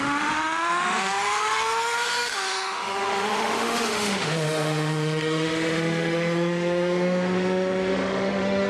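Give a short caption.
Drag-racing car engine accelerating hard.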